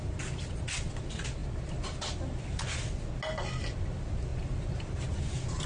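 A metal spoon clinking and scraping against a plate of food, a handful of separate clicks, the sharpest about halfway through, over a steady low hum.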